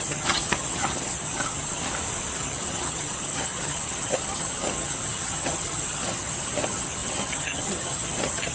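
A steady, continuous high-pitched drone of forest insects, with scattered light clicks and knocks underneath. The sound cuts off suddenly near the end.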